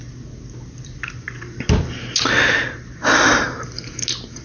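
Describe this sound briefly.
Mouth sounds after a sip through a straw.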